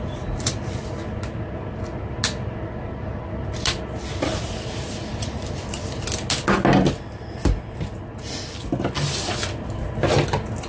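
Kitchen knife cutting through the wrapping on a rolled diamond painting canvas, with crinkling and rustling of the wrapping. Scattered light clicks and taps come early on, and the loudest crinkle comes about six and a half seconds in as the wrapping is pulled open.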